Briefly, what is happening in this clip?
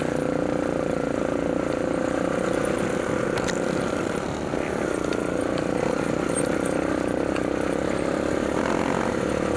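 Dirt bike engine running under way, its note rising and falling repeatedly as the throttle is worked over the rough trail.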